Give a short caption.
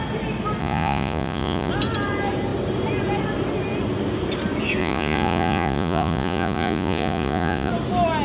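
Steady low hum of an idling vehicle engine, under scattered voices and calls from a crowd in the street.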